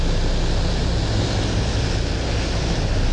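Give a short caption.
Boat's engines running steadily underway at trolling speed, a low steady hum under the loud rush of the churning wake and wind.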